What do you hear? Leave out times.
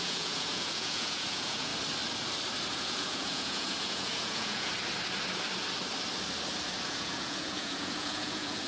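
Traffic on a wet road: a steady hiss of tyres on rain-soaked pavement with the hum of passing car engines.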